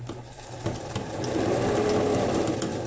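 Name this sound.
sewing machine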